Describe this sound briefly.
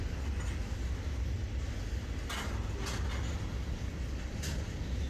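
Freight cars of a passing train rolling by: a steady rumble of steel wheels on the rails.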